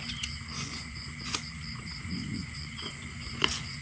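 Insects trilling steadily in the background, a fast even pulsing chirp over a constant high hum. Two sharp clicks come through, about one and a half and three and a half seconds in.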